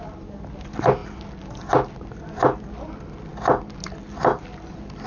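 Kitchen knife chopping peeled apple on a plastic cutting board: six sharp knocks of the blade striking the board, roughly one a second, starting about half a second in.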